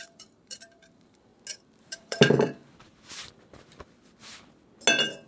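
A clear mixing jug clinks lightly against the rim of an enamelled cast-iron pan several times as the last of a thin batter is poured out. Two louder knocks follow, one about halfway through and one near the end.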